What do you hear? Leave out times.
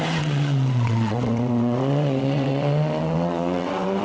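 Rally car engine revving hard through a corner.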